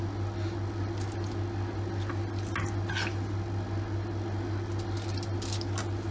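Marinated chicken drumsticks being set down on a foil-lined baking tray over sliced onions and carrots, with a few soft squishes and foil crinkles, the sharpest just before three seconds in. A steady low hum runs underneath.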